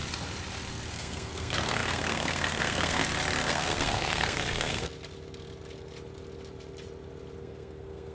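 An engine running steadily, its hum under a rushing noise. About five seconds in the level drops abruptly, leaving a quieter, even hum.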